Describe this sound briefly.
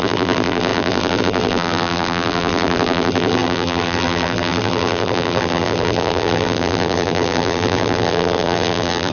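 Boeing CH-47 Chinook tandem-rotor helicopter hovering close overhead with a sling load: a steady, rapid beat of the rotors over a continuous high whine from its turboshaft engines.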